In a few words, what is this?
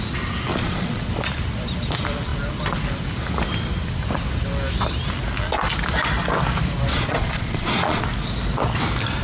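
footsteps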